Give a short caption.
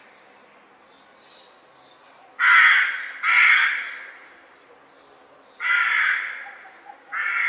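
Crows cawing.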